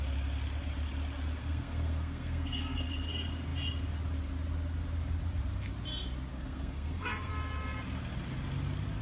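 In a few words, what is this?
traffic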